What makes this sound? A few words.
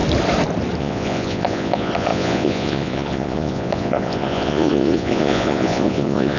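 magnet splash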